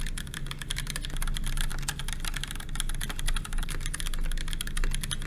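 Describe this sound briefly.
Steady touch-typing on a KBD8X MKII mechanical keyboard built with a brass full plate, stock Gateron Yellow linear switches and GMK 9009 keycaps. Dense, continuous key clacks, with the case alternating between a polycarbonate top on an aluminium bottom and an all-polycarbonate case.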